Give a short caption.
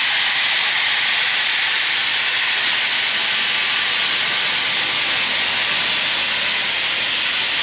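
Raimann KR 230D crawler-feed multi-rip saw running with no wood in it, its saw blade spinning free and the crawler feed track moving. The sound is a loud, steady noise that does not change.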